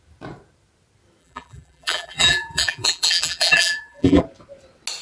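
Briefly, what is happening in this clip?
Metal spoon clinking and scraping against glass and ceramic bowls while diced vegetables and chopped egg are spooned into a glass salad bowl: a long run of short, separate clinks and scrapes.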